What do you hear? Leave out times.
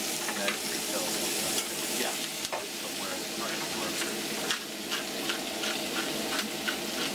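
Elk steaks and sliced peppers and onions sizzling in frying pans on a gas camp stove, with a spatula stirring and scraping through the vegetables. The frying hiss is steady.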